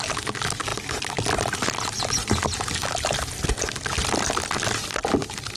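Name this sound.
dirt crumbling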